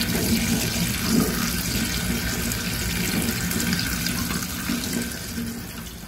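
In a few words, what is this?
frying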